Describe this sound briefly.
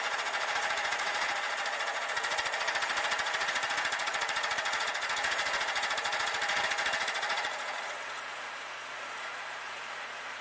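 Milling machine with an end mill cutting the metal hub of a wagon wheel, a loud, steady metal-cutting noise as the cutter is walked around to enlarge the centre bore.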